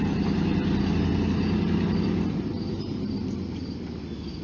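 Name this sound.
car engine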